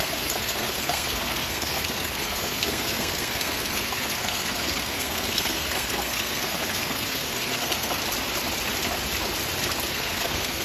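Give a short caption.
Heavy rain falling steadily: an even, dense hiss with many small, sharper drop ticks scattered through it.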